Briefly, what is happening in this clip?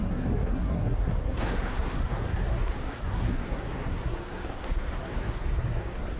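Strong wind buffeting the microphone over choppy lake waves washing and splashing against a concrete pier.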